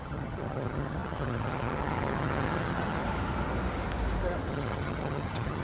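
A motor vehicle passing on the street: a low rumbling traffic noise that swells to its loudest about halfway through and then fades, with faint voices underneath.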